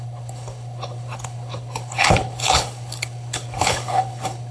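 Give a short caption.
Scattered clicks, knocks and scrapes as a Samsung Galaxy S7 Edge's metal mid-frame is handled and set down on a wooden cutting board, over a steady low hum.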